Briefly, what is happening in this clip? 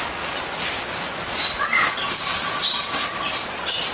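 A paintbrush swishing and scratching across plywood as a thinned base coat of oil paint is brushed on, in short repeated strokes. Birds chirp on and off in the background.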